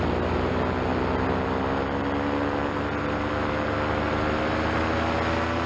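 Vittorazi Moster two-stroke single-cylinder paramotor engine and propeller running loudly in flight, its pitch climbing slowly and steadily as the revs rise.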